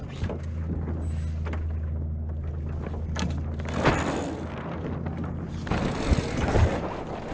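A steady low drone under water sloshing and wind noise aboard a Viper F16 sailing catamaran. The drone stops about six seconds in, and a few hard thumps and knocks on the boat follow.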